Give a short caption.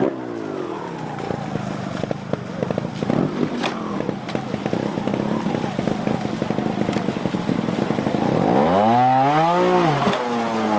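Trials motorcycle engine being blipped and revved while climbing a rocky section.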